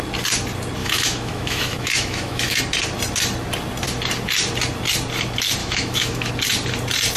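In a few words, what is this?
pepper grinder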